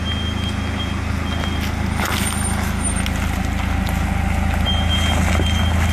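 Mitsubishi Pajero TR4 engine running at low speed as the SUV crawls up a rough dirt trail, a steady hum growing louder as it approaches. One sharp click about one and a half seconds in.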